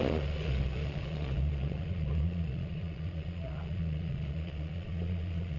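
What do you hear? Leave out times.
4x4 truck engine running with a steady low rumble, heard from a camera on its hood.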